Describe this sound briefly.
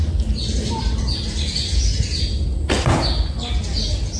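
An arrow shot from a hand-drawn bow.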